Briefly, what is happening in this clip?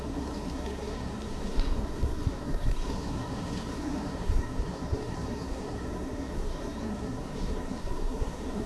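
Tobu 8000 series electric train humming steadily with a few low knocks.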